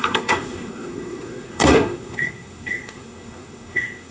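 Convection microwave oven: a tray clatters in, the door shuts with one loud thud about one and a half seconds in, and then four short keypad beeps sound as the cooking time is set.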